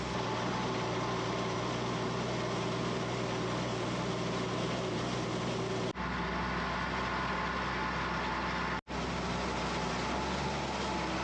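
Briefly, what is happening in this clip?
Farm tractor engine running steadily under load, heard from inside the cab while the tractor pulls a wheel hay rake.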